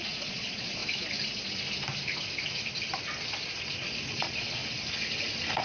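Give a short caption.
Steady sizzle of oil frying in a pan, with a few sharp taps of a knife meeting a plastic cutting board as fried tofu is sliced.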